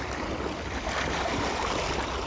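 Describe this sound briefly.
Seawater lapping and sloshing over a steady low rumble, with a few sharp knocks scattered through.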